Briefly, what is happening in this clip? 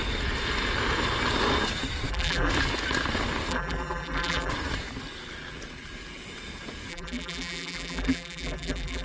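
Mountain bike riding down a dirt trail, heard from a camera mounted on the bike or rider.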